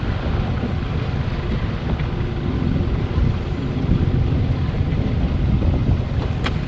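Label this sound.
engine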